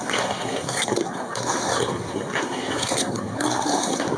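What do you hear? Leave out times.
Water lapping and dripping around a kayak, with small irregular splashes and knocks against the hull. A faint steady low hum runs underneath.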